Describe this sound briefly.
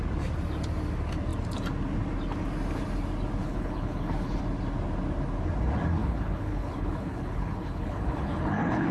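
A 2023 BMW X5 diesel engine starting cold and idling.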